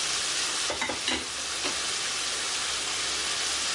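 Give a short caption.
Chicken pieces sizzling steadily as they fry in hot oil with ginger-garlic paste in a nonstick pan.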